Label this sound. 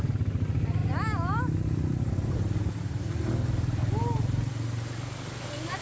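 motorcycle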